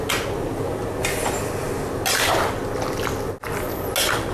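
Sweet soy sauce poured into a wok of simmering goat tongseng and stirred in with a metal spatula, heard as several short wet, splashing bursts.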